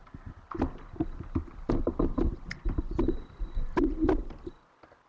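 Microphone handling noise: irregular knocks and clicks with low thumps, which stop about four and a half seconds in.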